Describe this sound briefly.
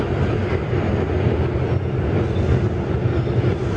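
New York City Subway 5 train running into an underground station and slowing to a stop.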